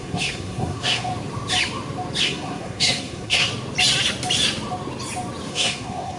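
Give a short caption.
Birds calling outdoors.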